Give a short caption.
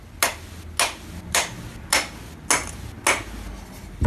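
Sharp little metal clicks from a screwdriver working the float-bowl screws of a Kawasaki 440 snowmobile carburetor.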